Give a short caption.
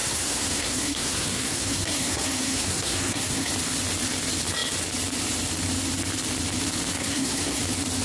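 Cucumber strips and garlic sizzling in hot oil in a steel wok, stir-fried with a slotted metal spatula that scrapes and clicks against the pan. Under it runs a steady low hum from a kitchen exhaust fan.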